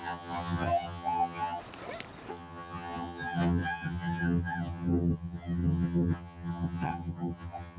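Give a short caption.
Belgian Malinois puppies whining and yipping.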